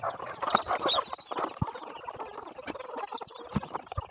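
A flock of chickens clucking as they feed, mixed with many short taps and scratches, with a louder burst just before the end.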